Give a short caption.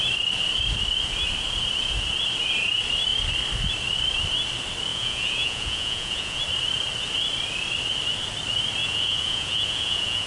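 Dense insect chorus.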